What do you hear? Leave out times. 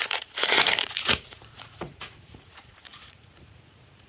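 Glossy slime being squeezed and pressed by hand: wet, sticky clicks and crackles in irregular bursts, with quieter gaps between.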